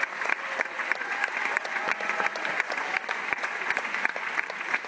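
Audience applauding: many hands clapping steadily in a large hall.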